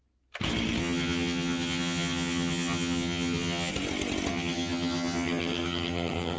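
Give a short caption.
Chainsaw: a few short sounds.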